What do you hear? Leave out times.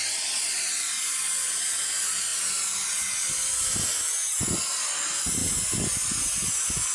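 Electric drill with a wire brush spinning up and scouring bare and rusty metal: a steady, loud scraping hiss over the drill motor's whine.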